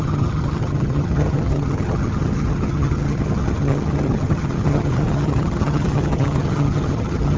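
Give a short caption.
Loud, steady wind buffeting over the camera microphone on a 2016 Kawasaki KLR650 single-cylinder motorcycle cruising at freeway speed, with the engine running at constant speed underneath.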